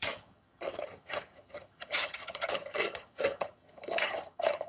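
Scissors cutting around a thin plastic 2-liter soda bottle: a sharp snap just after the start, then a run of irregular snips, about two to three a second.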